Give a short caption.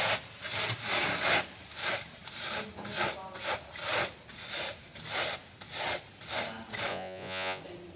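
Gloved hand rubbing dried mad dog skullcap seed heads against a wooden-framed seed-cleaning screen, breaking down the chaff to free the seeds: a dry, scratchy rasp.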